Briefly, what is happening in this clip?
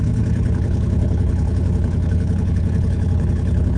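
1983 Chevy pickup's GM Target Master replacement engine running steadily just after a cold start. It is still cold and has not yet settled to a normal idle.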